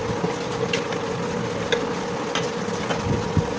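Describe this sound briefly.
A wooden spoon stirring chicken feet in a metal pan: scattered sharp clicks and a few soft knocks, over a steady electrical hum.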